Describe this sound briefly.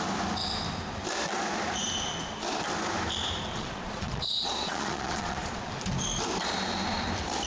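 Squash rally: the ball striking racket and walls again and again, with many short high squeaks of the players' court shoes on the floor.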